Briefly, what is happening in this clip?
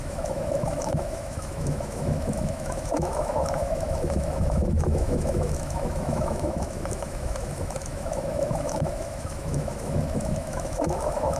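Underwater sound picked up by a submerged camera while snorkelling.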